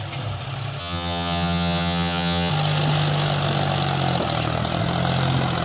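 John Deere tractor's diesel engine running steadily as the tractor drives down a dirt mound, growing louder about a second in and easing off just before the end.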